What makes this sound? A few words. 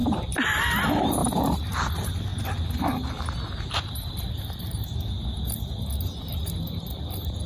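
dog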